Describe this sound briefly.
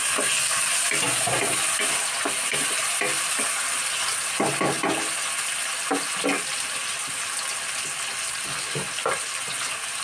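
Chopped tomatoes tipped into hot oil in a metal kadai, setting off a loud, steady sizzle, with scattered clinks of a spoon against the pan.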